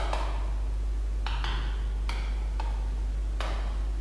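Sharp clicks from selecting and opening items in whiteboard software: two quick double-clicks in the first half, then a few single clicks. A steady low electrical hum runs underneath.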